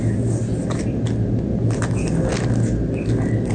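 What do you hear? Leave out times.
Handling and opening a black faux-leather screwdriver-kit pouch.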